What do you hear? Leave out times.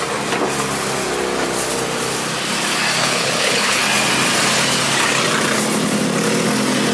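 Motor-vehicle traffic passing.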